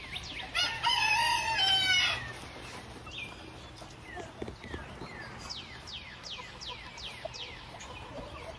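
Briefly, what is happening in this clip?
Backyard chickens calling.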